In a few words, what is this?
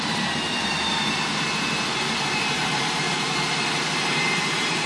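motor grader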